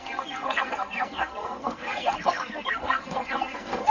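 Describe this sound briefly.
A flock of Cheonggye chickens clucking continuously.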